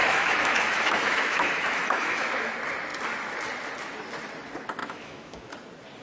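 Applause that fades away over several seconds after a point is won, with a few scattered sharp clicks.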